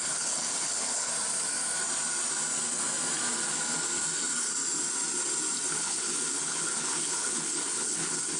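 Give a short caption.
Crane toilet tank refilling after a flush: a steady hiss of water running through the fill valve.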